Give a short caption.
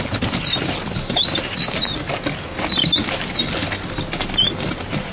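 Footsteps and a hand-pushed wheelbarrow crunching and knocking along a garden path in irregular clicks.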